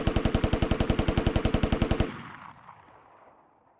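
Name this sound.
rifle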